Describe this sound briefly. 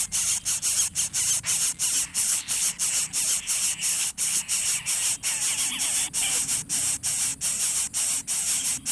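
Greater coucal nestlings begging for food.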